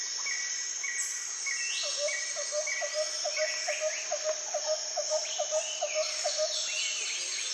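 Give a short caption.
Rainforest ambience: many birds calling and chirping over a steady high insect buzz.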